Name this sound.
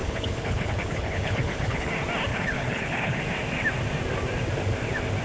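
bird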